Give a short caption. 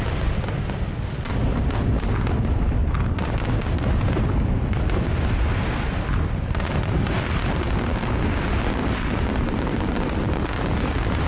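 Aerial fireworks shells bursting in a dense, unbroken barrage. The booms overlap into a continuous rumble, with many sharp cracks throughout.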